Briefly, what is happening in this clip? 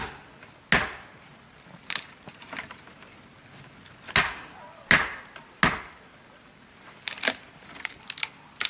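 Axe chopping into a small tree trunk: seven sharp strikes.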